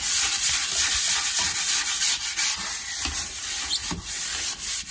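Toilet brush scrubbing a ceramic toilet bowl coated with scouring powder and cleaner: quick repeated strokes of bristles rubbing against the porcelain, a gritty scratching hiss.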